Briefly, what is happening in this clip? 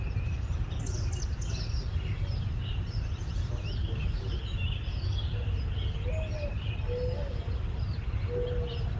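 Birds chirping and singing, many short calls throughout, over a steady low outdoor rumble.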